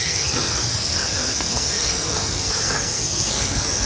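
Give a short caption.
Steady high-pitched chorus of insects, with faint footsteps of someone walking on a paved path.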